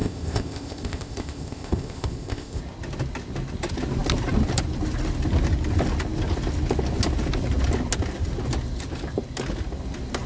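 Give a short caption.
A 4x4's engine runs low and steady at crawling speed on a rough dirt trail, heard from inside the cab, with scattered clicks and knocks throughout.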